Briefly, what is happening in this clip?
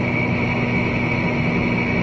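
Steady hum with a constant hiss, several fixed tones over an even noise floor.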